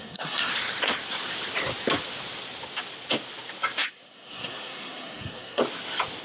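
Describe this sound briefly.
Plastic pop clips being pushed back into the top of a Jeep Wrangler grille, with the grille being handled: a string of sharp, irregular clicks, snaps and light knocks.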